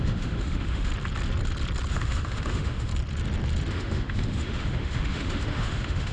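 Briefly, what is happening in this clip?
Bicycle riding over gravel and dirt at about 20 km/h: wind buffeting the handlebar camera's microphone, with a steady crackle of tyres on loose ground.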